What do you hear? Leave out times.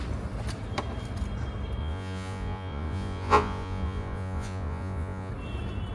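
Hand-wiping of a washed motorcycle with a cloth: faint clicks and taps of hands and cloth on the bike's parts over a steady low background rumble.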